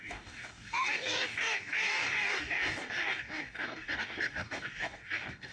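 A flock of water birds calling, many short overlapping calls, loudest and busiest from about a second and a half to three and a half seconds in.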